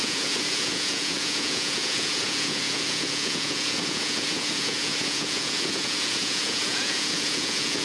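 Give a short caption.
Tow boat engine running at a steady cruising speed, a constant hum under the hiss of rushing wake water.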